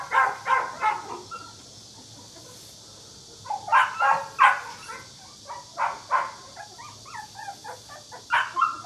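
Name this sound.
puppy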